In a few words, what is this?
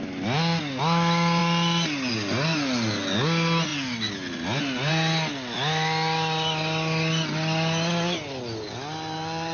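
RC car engine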